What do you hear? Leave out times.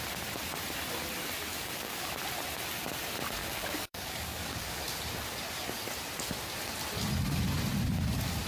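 Steady rain falling on standing floodwater.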